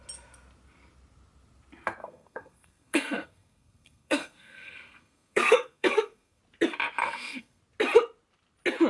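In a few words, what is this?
cough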